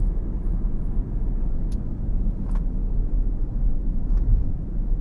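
Steady low rumble of a moving car heard from inside the cabin: road and engine noise while driving at an even speed, with a couple of faint clicks about two seconds in.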